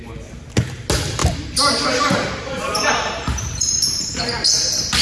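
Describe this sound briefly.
Indoor volleyball game in an echoing gymnasium: a ball is struck and bounced with sharp smacks, including a run of about six evenly spaced bounces on the hardwood floor near the two-thirds mark. Players call out, and sneakers give short high squeaks on the court.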